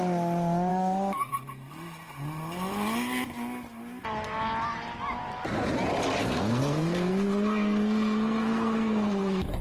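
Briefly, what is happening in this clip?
Rally cars at speed in a series of short cuts: engines revving up and down through the gears, with tyres squealing as a car slides.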